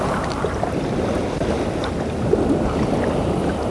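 Calm sea lapping with a steady rush of wind on the microphone, and a few faint ticks.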